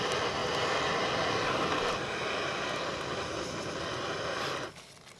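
Camp stove burner running at full flame to boil water, a loud steady rushing like a jet engine, then shut off suddenly about four and a half seconds in.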